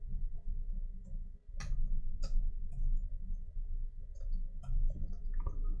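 A handful of computer keyboard keystrokes as sharp, scattered clicks, starting about one and a half seconds in, the first two the loudest, over a steady low hum.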